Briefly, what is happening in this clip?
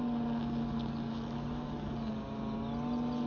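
A motor engine running steadily.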